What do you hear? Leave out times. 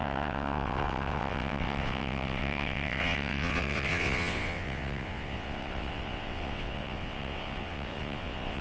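Road traffic on the road beside the path: cars going past, the sound swelling several times as they pass.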